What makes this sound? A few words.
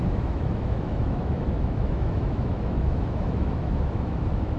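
vehicle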